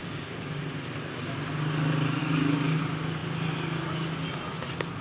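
A motor vehicle's engine running steadily as it passes, its hum growing louder about one and a half seconds in and then fading away.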